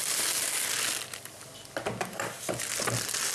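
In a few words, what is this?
plastic bag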